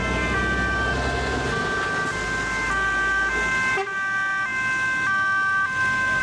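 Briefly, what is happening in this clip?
Several two-tone emergency-vehicle sirens sounding at once. Their high and low notes switch out of step with one another.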